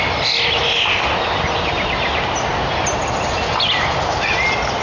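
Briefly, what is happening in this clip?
Several birds chirping and calling in short, scattered notes, with a few quick series of short falling whistles, over a steady outdoor background hiss.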